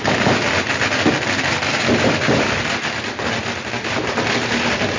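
Firecrackers going off in a dense, rapid crackle of sharp bangs that never lets up.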